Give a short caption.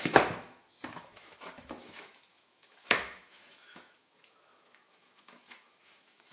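Cardboard box flaps being pulled open and folded back by hand: a series of scrapes and rustles.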